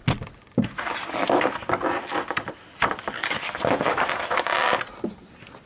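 Glossy magazine pages being turned by hand: paper rustling and crinkling in two long swells with sharp snaps, dying away near the end.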